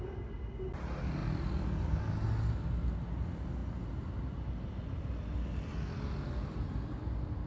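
Busy city road traffic: cars, a pickup truck and a motorcycle driving past close by, their engine and tyre noise swelling twice as vehicles pass. It opens with the steady whine of a monorail train, which cuts off abruptly about a second in.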